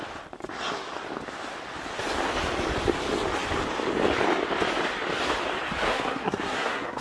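A sled sliding down a slushy, well-used snow track: a continuous scraping hiss of snow and slush under it, with wind on the microphone. It grows louder about two seconds in.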